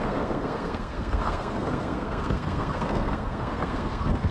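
Wind rushing over a mountain biker's camera microphone during a ride, over a steady low rumble from the bike running on the trail, with a few faint knocks near the end.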